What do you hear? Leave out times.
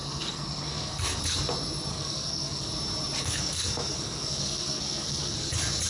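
Stuffed-date bar forming machine (Papa P188) running on test.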